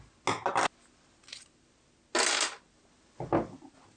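Steel blade and metal parts of a hollow-handle survival knife being set down on a hard tabletop: four quick metallic clinks and clatters, the loudest about half a second and two and a half seconds in, a faint ringing one between them and the last near the end.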